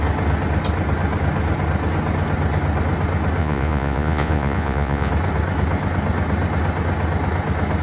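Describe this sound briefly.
Dump truck engine running steadily, a low even sound that holds throughout.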